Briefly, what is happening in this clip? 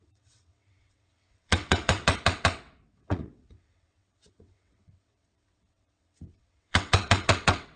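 Hammer striking a wood chisel held upright on a traced outline, driving its flat edge into the board to make the cuts that wood is later dug out from.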